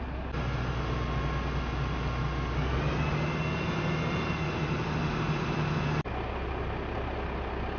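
Fire engine running with a steady low drone from its engine and pump. For most of the middle a louder hiss joins, with a thin whine that rises about three seconds in; the sound changes abruptly as it starts and stops.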